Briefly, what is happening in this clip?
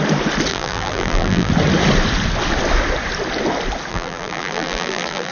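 Water splashing and lapping in the stony shallows as a hooked lake trout is drawn in to shore, with wind buffeting the microphone. A few sharp clicks or knocks.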